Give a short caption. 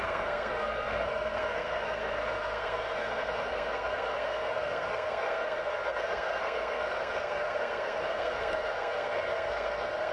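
Ranger RCI-69FFC4 10-meter transceiver's speaker giving steady band static as the receiver is tuned across the band.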